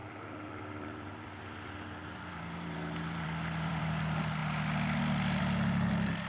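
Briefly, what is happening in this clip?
Light single-engine propeller airplane landing on a grass strip.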